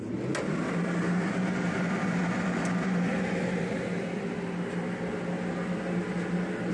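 Everlast TIG torch water cooler switched on: its pump and radiator fan spin up over about a second, then run with a steady hum, with a sharp click just under half a second in. The coolant is circulating under pressure for a leak check.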